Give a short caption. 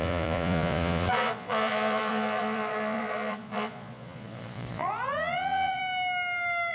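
Fire apparatus engines running.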